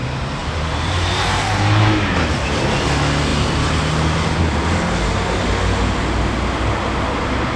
Rijeka, Croatia, Mlaka - Summer Street Soundscape
17 July 2008, 21:00